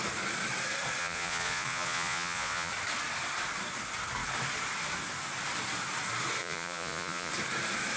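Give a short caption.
Scalextric slot cars racing round the track, their small electric motors whining steadily as the cars speed up and slow down, so the pitch rises and falls.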